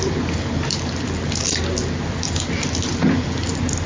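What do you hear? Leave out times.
Soft, wet, crumbly soap being squeezed and pulled apart between fingers.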